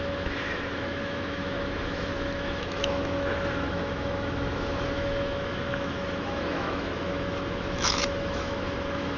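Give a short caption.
2008 Honda CBR1000RR's inline-four engine running at a steady cruise, its note held at one pitch, under a low rush of wind on the microphone.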